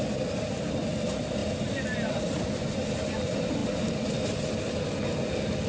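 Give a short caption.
A steel ladle clanks and scrapes against a large metal wok as chow mein is stir-fried, over the steady rush of the wok's gas burner.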